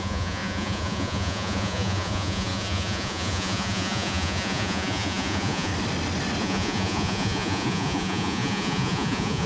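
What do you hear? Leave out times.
Locomotive air horn sounding a chord in the grade-crossing pattern.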